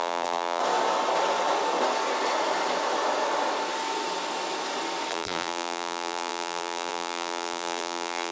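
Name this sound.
vacuum cleaner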